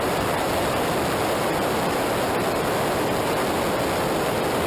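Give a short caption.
Steady rush of wind and tyre noise on a camera mounted low on a motorcycle's fairing, riding at highway speed. No distinct engine note comes through the rush.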